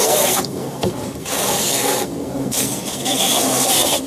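Graphite pencil scratching across watercolour paper: three long strokes with short pauses between them.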